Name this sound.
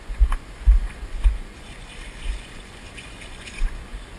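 camera handling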